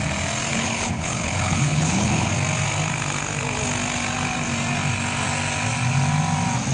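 Several demolition-derby pickup truck engines revving at once, their pitch repeatedly rising and falling as the trucks accelerate in the pit.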